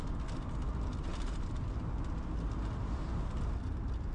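Volkswagen Kombi van driving at highway speed: a steady low engine and road rumble.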